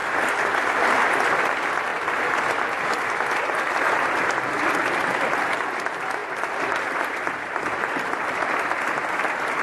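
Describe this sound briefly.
Audience applauding steadily: many hands clapping together, with no break.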